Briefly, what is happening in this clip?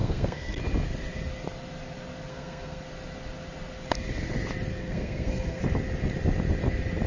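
A steady mechanical hum with scattered sharp clicks and knocks.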